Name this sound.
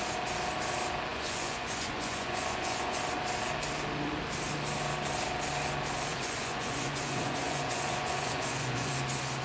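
spray can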